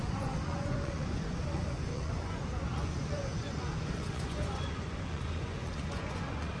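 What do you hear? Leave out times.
Steady low rumble of road traffic with indistinct voices mixed in.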